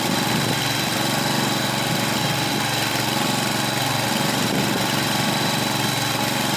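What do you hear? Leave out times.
Kohler 25 hp gasoline engine running steadily, driving a small 25-cubic-foot feed mixer as it tumbles a load of hay.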